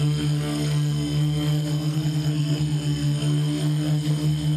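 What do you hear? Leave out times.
Quadcopter's brushless electric motors and propellers droning steadily in flight, heard close up from the aircraft itself.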